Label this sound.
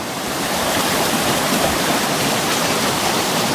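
waterfall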